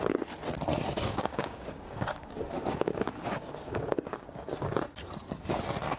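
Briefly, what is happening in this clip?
Shaved ice being bitten and chewed: rapid crisp crunching and cracking of packed ice crystals.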